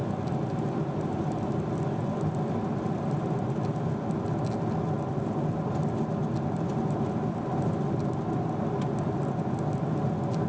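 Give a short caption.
Steady in-flight cabin noise of a Boeing 747-8 Intercontinental heard from a window seat beside the wing: the deep rush of air and the drone of its General Electric GEnx-2B turbofans, with a faint steady hum running through it.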